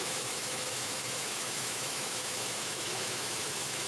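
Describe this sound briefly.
Aluminium corrugated fin machine running: a steady mechanical whir with a strong hiss from the coil feed and toothed corrugating rolls.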